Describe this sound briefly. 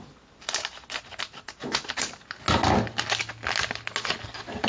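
Shiny plastic-foil Lego minifigure blind bag crinkling in several bursts as it is handled, cut open with scissors and emptied.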